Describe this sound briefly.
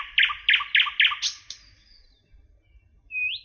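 Common nightingale singing in separate phrases, about six in the span, with short silent gaps between them. Each phrase runs from slow repeated whistled notes into fast rattling runs of rapid notes, some high and buzzy.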